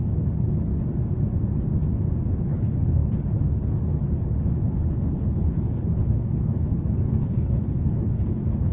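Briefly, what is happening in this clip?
Steady low rushing noise of airflow and engines inside the cabin of a Boeing 787-9 airliner descending on approach with flaps extended, with an even hum running under it.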